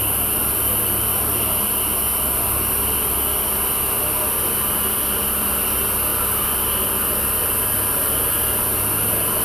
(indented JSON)
{
  "title": "Cra., Mompós, Bolívar, Colombia - La albarrada",
  "date": "2022-04-19 19:51:00",
  "description": "En las noche, a orilla del río, junto al edificio de La Aduana se escachan los grillos y los paseantes que circulan por este paso peatonal.",
  "latitude": "9.24",
  "longitude": "-74.42",
  "altitude": "12",
  "timezone": "America/Bogota"
}